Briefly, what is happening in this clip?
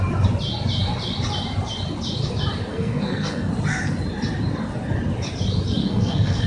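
Birds calling.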